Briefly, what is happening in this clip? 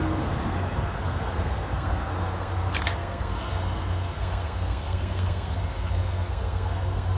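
Diesel locomotive of a distant MBTA commuter train approaching: a steady low rumble that slowly grows louder.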